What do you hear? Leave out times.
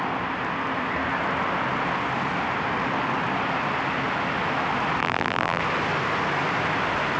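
Road traffic inside a road tunnel: a dense, steady wash of vehicle and tyre noise.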